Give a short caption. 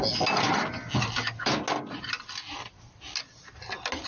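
Ratchet wrench clicking in irregular runs as the alternator's mounting bolts on an excavator's diesel engine are worked loose to take the alternator off.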